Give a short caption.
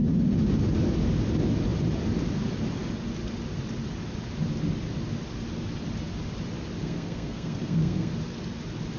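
Heavy rain falling steadily.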